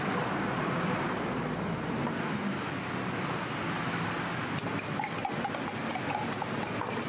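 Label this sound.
spoon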